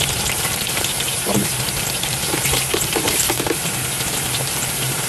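French fries deep-frying in hot oil in the baskets of an electric deep fryer: a steady fizzing hiss with scattered small crackles and pops.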